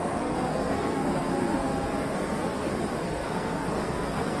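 Steady rushing noise of a fast-flowing river swollen by heavy rain.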